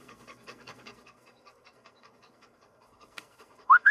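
Dog panting in quick, even puffs that thin out after about a second. At the very end a whistle starts, sliding up in pitch and then wavering high, calling a dog.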